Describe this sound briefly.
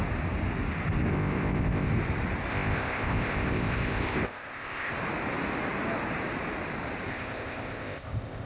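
Wind buffeting the microphone over sea surf washing onto a sandy beach: a steady rushing noise with a gusty low rumble. The sound changes suddenly several times.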